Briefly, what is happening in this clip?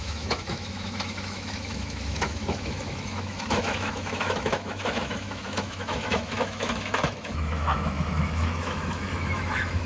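Heavy earth-moving machinery running, with stones clattering and knocking as they are scooped and dropped.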